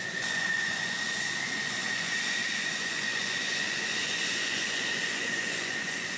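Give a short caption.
F-16 Fighting Falcon's turbofan jet engine running as the fighter taxis: a loud, steady high whine over a broad rush of exhaust.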